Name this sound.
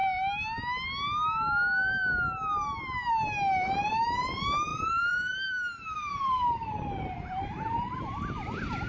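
siren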